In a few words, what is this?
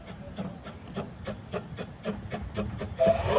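steam locomotive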